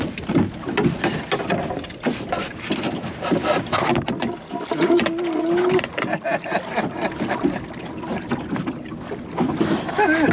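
Goat Island Skiff, a small sailing dinghy, going through a tack: an irregular run of knocks and rattles from the boat's gear and its handling, the sharpest about three and a half and five and a half seconds in.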